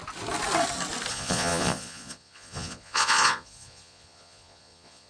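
Heavy metal lid of an in-ground tandoor scraping across stone paving, then set down on the pit's rim about three seconds in with a short metallic clank that rings briefly.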